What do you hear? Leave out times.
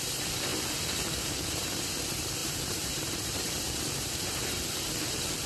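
Multi-purpose fodder chopper driven by a 6.5 HP Matrik petrol engine, running steadily at speed while chopping animal feed, with a constant rushing hiss from the cutter.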